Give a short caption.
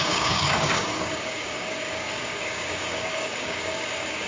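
A Chevy 283 connecting rod being honed on a rod-honing machine's spinning diamond mandrel: a steady grinding with frequent sharp clicks as the rod is worked back and forth, roughing the bore in toward size.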